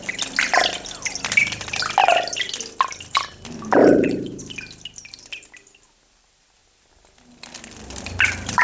Largentière, France - Strange pipe
Pipes are always my favourite objects in underground mines. You can manipulate it whatever you want, it will do different sounds everytime. That's why since a year now, I'm especially researching mining pipes. This one is fun, like many other. It's a vertical pipe, buried in the ground. At the bottom, there's water. I put microphones inside the pipe (about one meter) and I'm droping very small gravels.
Pipes are all my life ;-)